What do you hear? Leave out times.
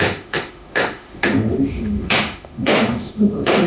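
A green plastic baby spoon banged again and again on a plastic high-chair tray.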